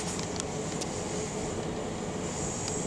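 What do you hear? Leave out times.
Running noise heard inside a moving Amtrak passenger car: a steady rumble and clatter of the wheels on the rails.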